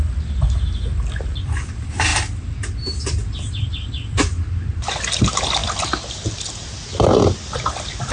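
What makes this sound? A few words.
water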